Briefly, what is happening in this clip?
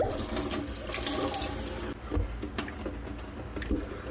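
Water running from a newly installed kitchen faucet into a stainless steel sink, the spout flushing with its aerator removed so debris won't plug the aerator's tiny orifices. Later the side sprayer sprays into the drain. The flow breaks off briefly a couple of times, with a few light knocks.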